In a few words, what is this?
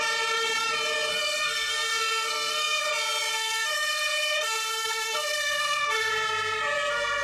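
fire engine siren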